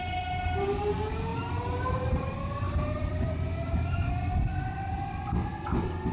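JR Central 383 series 'Wide View Shinano' electric train pulling away, its traction motors and inverter whining in several tones that rise steadily as it gathers speed, over a low running rumble. There are a couple of sharp clicks near the end.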